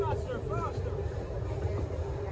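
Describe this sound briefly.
Miniature railway train running along the track, heard from its open carriage: a steady rumble of wheels on rails.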